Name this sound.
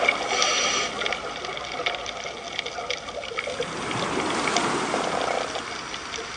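sea water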